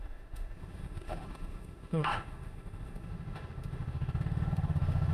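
A small engine running with a low, even throb that grows louder over the last couple of seconds. About two and a half seconds in, a short high cry falls steeply in pitch.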